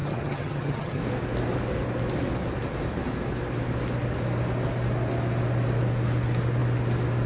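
Steady low hum over faint background noise in a large church interior, growing slightly louder toward the end.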